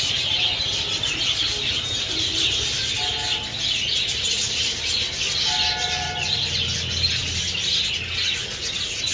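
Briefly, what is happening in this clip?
A large flock of budgerigars chattering and chirping continuously in a dense, overlapping warble.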